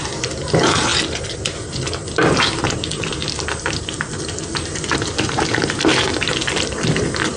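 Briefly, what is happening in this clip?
Thick fruit pickle bubbling and sizzling in a pan on a gas stove, with a wooden spatula stirring and knocking against the pan now and then.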